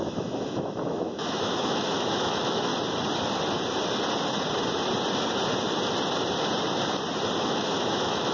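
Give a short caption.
Large waterfall in full flood after heavy rain: a steady rush of falling water.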